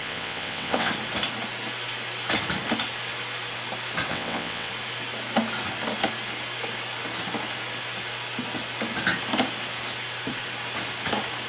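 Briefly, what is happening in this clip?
Sewer inspection camera being pushed along a sewer pipe: a steady hiss and low electrical hum.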